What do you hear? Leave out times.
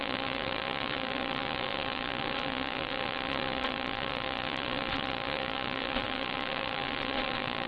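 Steady electrical hiss with a constant hum, made of several fixed tones, unchanged as the quadcopter powers up and flies off. This is noise on the recording's audio line, not the sound of the motors.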